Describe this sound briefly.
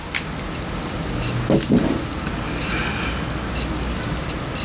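Light clicks and a sharper knock from handling a perfume bottle.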